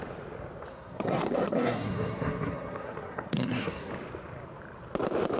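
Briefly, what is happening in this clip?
TROPIC TB402 'Armageddon' 122-shot fireworks battery firing.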